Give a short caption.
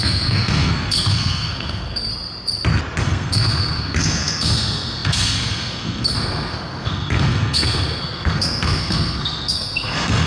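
A basketball dribbled hard on a hardwood gym floor, many quick bounces in irregular runs, echoing in the hall, with short sneaker squeaks on the court between them.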